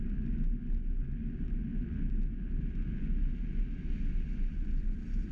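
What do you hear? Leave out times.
Steady low rumble of a velomobile rolling along an asphalt road at speed: tyre noise and wind buffeting the microphone.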